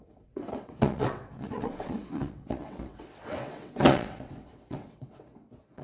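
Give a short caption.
A cardboard box being handled and turned over on a wooden table: irregular scraping, rubbing and knocks of cardboard against the tabletop.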